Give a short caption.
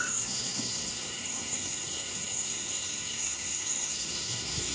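Forest ambience: steady high insect drone, with a bird singing a run of whistled notes that sweep up and down.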